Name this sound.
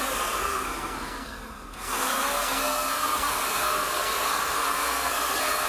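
paint sprayer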